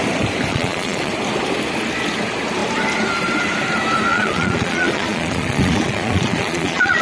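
Steady rushing of water flowing down a water slide into its splash pool, with wind buffeting the microphone. A short call from a voice near the end.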